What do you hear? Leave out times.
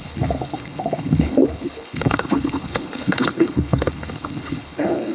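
Underwater sound picked up through a camera housing on a band-powered speargun.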